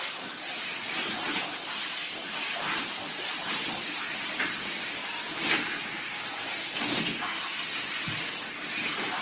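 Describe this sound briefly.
Hand-held grooming shower head spraying water onto a dog's wet coat in a grooming tub: a steady hiss of spray and splashing that rises and falls a little as the spray moves over the body.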